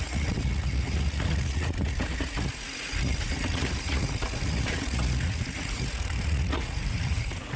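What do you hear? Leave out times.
Mountain bike riding over rough dirt and rock singletrack: a steady low rumble and hiss, with many small knocks and rattles as the bike goes over bumps.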